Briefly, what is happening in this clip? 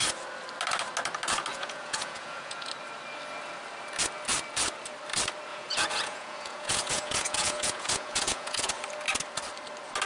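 Old screen mesh being pulled and torn loose from a wooden screen-room frame: a run of irregular sharp snaps and crackles, coming in clusters with short gaps between them.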